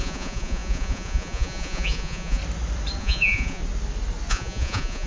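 Young European goldfinch giving a few short, high chirps in the middle, the last one gliding down in pitch, followed by a few sharp clicks near the end over a steady low hum.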